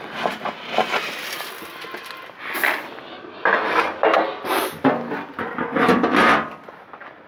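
Dried maize kernels being scooped from a bin into a bucket: the grain rattles and the container knocks and clatters in an irregular run of bursts, the loudest clatter coming just before the end.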